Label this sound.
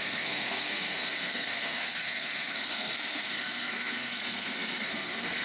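table saw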